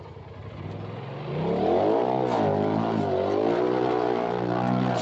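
Side-by-side UTV engine revving hard under load on a steep dirt climb: its pitch and loudness rise sharply about one and a half seconds in, then waver up and down as the throttle is worked.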